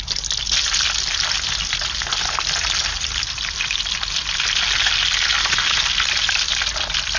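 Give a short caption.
Chicken samosas deep-frying in hot oil in a frying pan: a steady sizzle with fine crackling.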